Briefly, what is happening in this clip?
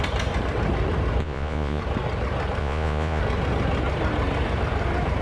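John Deere tractor engine running steadily at low speed.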